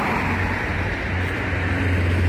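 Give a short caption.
Road traffic: cars passing one after another, each a rise and fall of tyre and engine noise.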